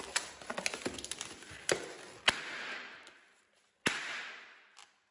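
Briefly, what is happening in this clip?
Latex modelling balloon squeaking and crackling as it is squeezed and twisted in the hands.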